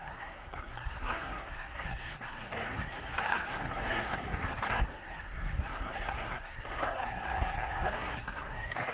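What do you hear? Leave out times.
Skis scraping and chattering over firm snow at speed, with wind buffeting the microphone as a steady low rumble.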